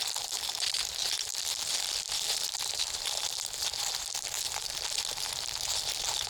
개미 집_Large black ants nest
(No ants nor humans were killed or injured during the making of this recording!)